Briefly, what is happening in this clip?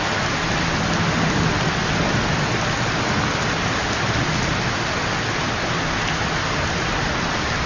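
Steady rain falling.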